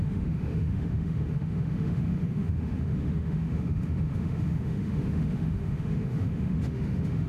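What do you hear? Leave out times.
Cabin noise of an Airbus A350-900 taxiing: a steady low rumble from its Rolls-Royce Trent XWB engines at taxi power and the rolling airframe, with a faint steady hum.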